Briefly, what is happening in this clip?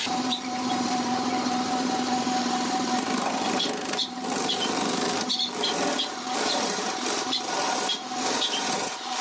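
Wood lathe running while a hand-held turning tool cuts into a spinning glued-up blank of small firewood pieces: a steady motor hum under a coarse scraping, cutting noise that dips briefly many times.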